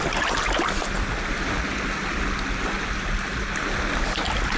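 Flowing river water with a few small splashes and lapping sounds, mostly in the first second and again near the end.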